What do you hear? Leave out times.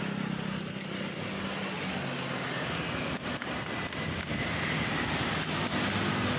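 Road traffic going past.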